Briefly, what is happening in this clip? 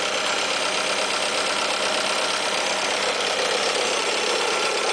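Alfa Romeo 156 1.8 Twin Spark inline four-cylinder petrol engine idling steadily while still cold.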